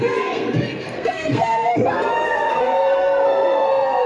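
A group of children shouting and cheering together; from about halfway through, many voices join in one long held cry.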